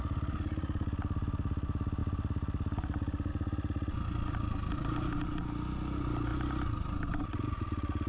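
Husqvarna FC350 single-cylinder four-stroke dirt bike engine running as it is ridden, with scattered clicks and rattles. About four seconds in it drops from a steady, even beat to a slower, uneven one as the bike eases off.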